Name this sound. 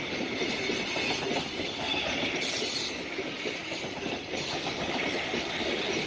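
freight train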